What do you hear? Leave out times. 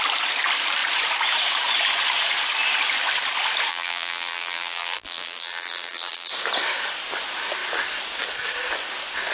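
Forest ambience on a wet trail: a steady background hiss.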